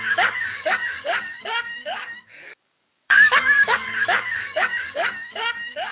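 A person laughing in a quick run of short, rising 'ha' sounds, about three a second. It comes in two stretches of about three seconds each, with a brief silent break between them.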